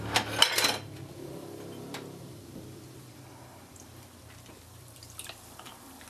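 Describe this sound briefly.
Half-frozen, slushy cola being worked out of a plastic Coca-Cola Zero bottle into a ceramic dish.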